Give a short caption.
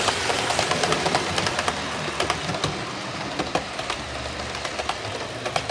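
HO-scale model doodlebug with a Varney electric motor running along the track: a steady whirr of the small motor and wheels on the rails.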